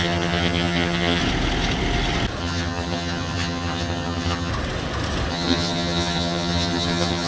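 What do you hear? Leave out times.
Tractor-powered rice thresher running, a loud steady mechanical rattle and clatter with a faint whine, as sheaves of rice stalks are fed into it by hand. The sound shifts abruptly a few times.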